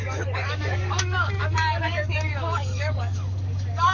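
Several women's voices talking and exclaiming over one another inside a coach bus, over the bus engine's steady low drone.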